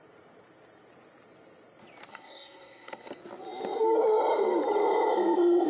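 Mantled howler monkeys howling: deep, rough, roaring calls from several animals overlapping, starting about three and a half seconds in and staying loud. Before them, a steady high hiss cuts off about one and a half seconds in.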